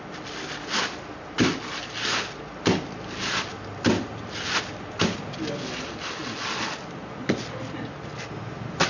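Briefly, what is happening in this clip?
Hands slapping and working a lump of wet onggi clay torn from a heap.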